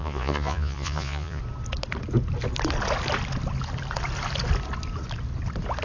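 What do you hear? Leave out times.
Water splashing and sloshing as a man pulls himself out of the water and climbs onto a sit-on-top kayak. There are many short, irregular splashes over a steady low rumble of water close to the microphone at the surface.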